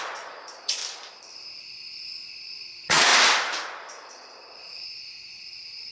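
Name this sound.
pistol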